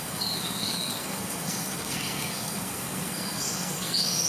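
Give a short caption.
Small songbirds chirping: many short, sharp high calls.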